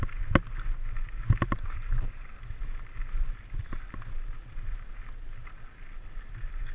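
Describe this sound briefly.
Wind buffeting the microphone of a camera on a moving mountain bike, with the tyres on a dirt singletrack.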